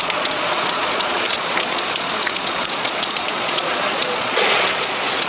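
Heavy rain pouring onto the street and pavement, a steady hiss with many sharp ticks of drops striking close by, and a brief louder rush just before four and a half seconds in.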